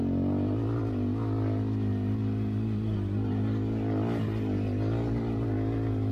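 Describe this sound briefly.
Polaris Outlaw 525 sport ATV engine running under steady throttle.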